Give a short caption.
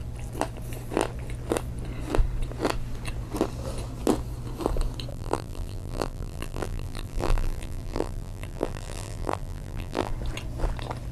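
Close-up chewing of crunchy baked clay from a Mexican clay pot treat.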